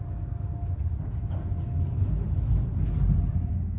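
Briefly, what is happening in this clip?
Sliding lift doors and cab fittings clunking and rattling over a steady low hum from an EPL traction lift modernised by Kone.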